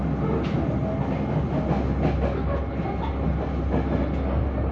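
Passenger train running at speed, heard from inside the carriage: a steady rumble with the wheels clicking irregularly over the rail joints.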